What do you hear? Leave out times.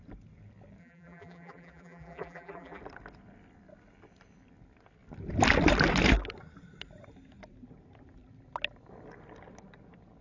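Underwater.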